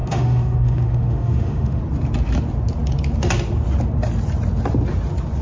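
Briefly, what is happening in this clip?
A cardboard shipping box being handled and opened.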